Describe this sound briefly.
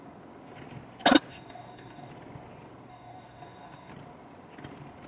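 Soft clicking of laptop keys being typed on, over a steady low room hum.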